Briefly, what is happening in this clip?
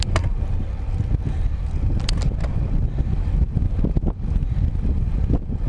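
Steady low rumble of wind and road vibration on a road bike's handlebar-mounted camera.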